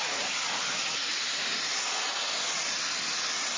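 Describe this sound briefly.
High-pressure washer jet spraying water against a car's doors and windows, a steady hiss.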